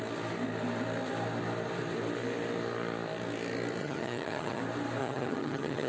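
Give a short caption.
Motorcycle engine running steadily at high revs as the bike circles the vertical wooden wall of a well-of-death drum, with no pauses.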